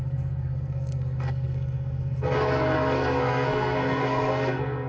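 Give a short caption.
Union Pacific SD70AH diesel locomotive approaching slowly, its engine drone growing louder, as it sounds its air horn in two long blasts.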